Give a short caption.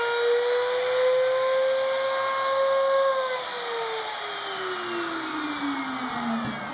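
Trim router held in a fixed jig, running with a steady high whine while a guitar body is fed past its bit to cut along the body's edge.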